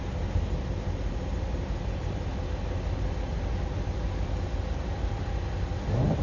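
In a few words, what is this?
boat engine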